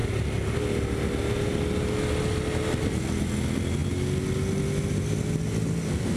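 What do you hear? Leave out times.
Honda NC750X's parallel-twin engine running while riding at a steady speed, with wind rush over the microphone.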